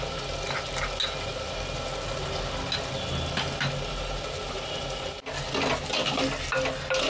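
Onion-and-spice masala frying gently in oil in a clay handi, with a few light clicks of a spoon against the pot. About five and a half seconds in, the spoon starts scraping and stirring the masala more busily.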